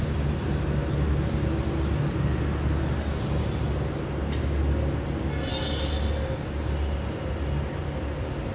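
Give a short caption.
Steady low background rumble.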